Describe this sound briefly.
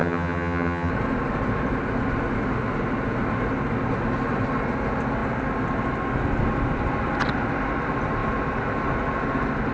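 Massey Ferguson 6150 tractor running steadily under load while towing a Welger AP53 small square baler working in hay, heard from inside the tractor cab.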